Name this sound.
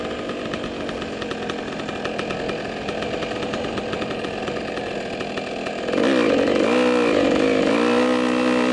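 dirt bike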